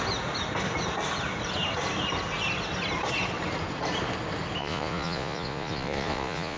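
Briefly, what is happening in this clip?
Passenger train coaches passing, steel wheels clattering over the rail joints in an uneven clickety-clack with a rumble underneath.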